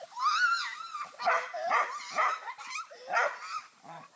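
Border collie giving a high wavering whine, then four short sharp barks in quick succession.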